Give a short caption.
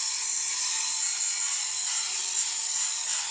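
A power tool running steadily, a loud, even hiss that does not let up.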